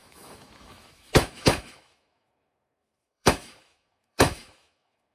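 Custom AR-style rifle on an Aero Precision base firing four shots: a quick pair about one and a half seconds in, then two single shots about a second apart.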